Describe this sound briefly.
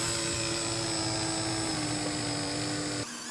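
Cordless drill boring a half-inch hole at an angle into a Christmas tree's wooden trunk: a steady motor whine that sags slightly in pitch under load.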